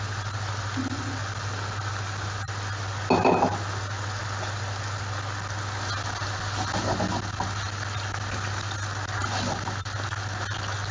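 Cubed potatoes sizzling steadily as they fry in oil in a non-stick pan, being cooked until soft and lightly golden. A brief clatter comes about three seconds in, and a utensil stirs the potatoes near the end.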